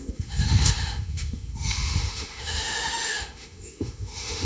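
A young black-and-white dairy calf calling twice, each call over a second long, with a few low thumps between and after the calls.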